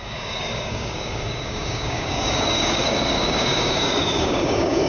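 Jet airliner passing low overhead on landing approach, gear down. Its engine roar swells in over the first couple of seconds and then holds loud, with a thin high turbine whine through the middle.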